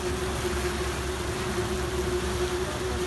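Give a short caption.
A boat's engine running steadily: a constant low hum with one held mid-pitched tone over an even hiss.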